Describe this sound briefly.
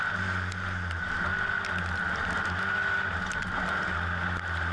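A dirt-track stock car's V8 engine at racing speed, heard from inside the cockpit. The engine note holds steady for stretches and turns rough and uneven in between, several times over, with scattered short clicks and rattles.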